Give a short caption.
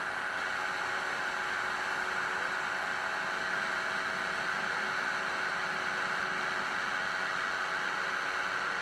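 Microlight aircraft engine running steadily in flight, a constant drone of several even tones over a loud rush of airflow.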